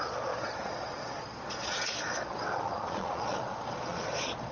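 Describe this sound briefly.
Digging through loose garden soil to turn up potatoes.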